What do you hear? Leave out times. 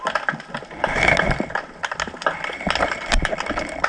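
Busy crackling and clicking heard underwater through a submerged camera.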